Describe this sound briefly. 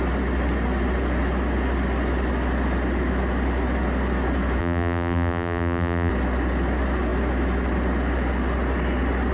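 Steady, loud low drone of an idling train engine, unchanging throughout.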